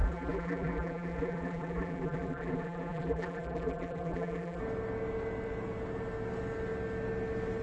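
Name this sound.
engine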